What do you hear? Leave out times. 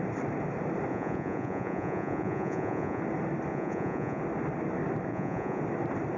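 Steady cabin noise of an Airbus A320 taxiing: the engines run at idle under a steady low hum, with the rumble of the wheels rolling on the taxiway.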